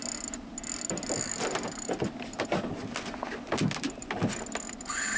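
Spinning reel clicking and ticking irregularly as it is worked with a fish on the line. A steady high whine sets in near the end.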